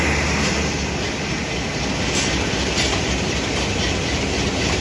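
Passenger coaches of the Pakistan Express rolling past close by: a steady rumble of wheels on rail, with a couple of light clicks over rail joints about halfway through.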